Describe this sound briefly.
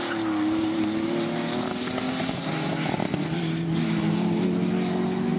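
Sports car engine running hard at high revs, its pitch climbing under acceleration and dropping back on lifts and gear changes several times.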